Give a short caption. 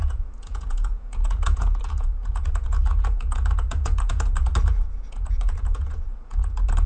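Typing on a computer keyboard.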